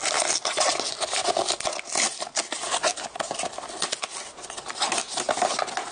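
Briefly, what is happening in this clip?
A cardboard blind box being opened and a sealed foil blind bag crinkled and torn open by hand: a dense run of crackles and rustles, with a couple of short pauses.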